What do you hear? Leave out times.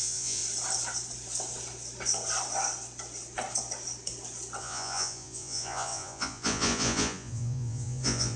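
A silicone spatula stirring and scraping raw rice grains as they fry in oil in metal cooking pots, with a steady rattle of grains. Short knocks of the spatula against the pots come in a few quick clusters.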